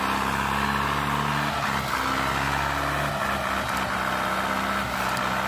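Hindustan 50 hp tractor's diesel engine running steadily and loud under heavy load as it pulls a fully loaded sugarcane trolley.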